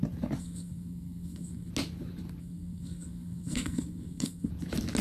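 Metal clasps on a Dooney & Bourke leather handbag clicking as they are worked open and shut: four sharp clicks a second or so apart, starting about one and a half seconds in, the last one the loudest.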